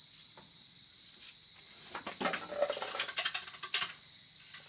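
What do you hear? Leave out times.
A steady, high-pitched insect chorus shrilling without a break.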